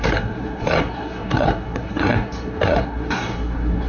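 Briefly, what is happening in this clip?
Handheld crank can opener cutting around a can of coconut milk: a few knocks as the can is set down and the opener clamped on.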